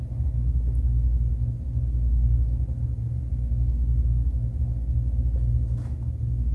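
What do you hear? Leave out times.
Mother cat in labour purring: a deep, steady rumble that swells and dips in waves with her breathing.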